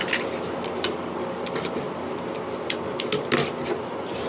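Scattered light clicks and taps from hands handling a small pickup winding machine's plastic case and its packing while unboxing it, with one louder knock about three and a half seconds in.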